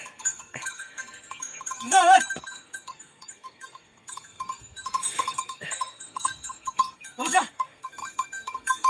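A ploughman's drawn-out calls to a yoked pair of oxen pulling a wooden plough: two loud calls, about two seconds in and near the end, over a constant light high tinkling. A short hiss comes in the middle.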